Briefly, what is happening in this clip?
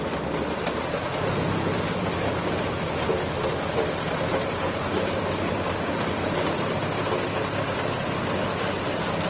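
Eschlböck Biber 84 wood chipper, driven by a Case Magnum 340 tractor, chipping crane-fed spruce trees: a loud, steady rushing noise of chips blown out of the chute and pattering into a truck container, over the tractor engine working under load.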